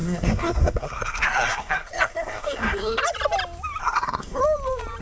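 A flock of domestic turkeys gobbling, several birds calling over one another in quick, warbling bursts.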